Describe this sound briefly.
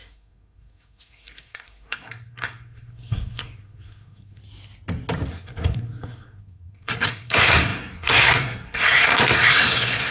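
Cordless impact wrench hammering on rusty front suspension nuts.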